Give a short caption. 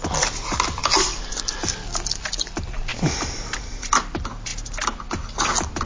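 Gloved hands picking and peeling at tape on a skylight's metal cladding: scattered small clicks, taps and scrapes.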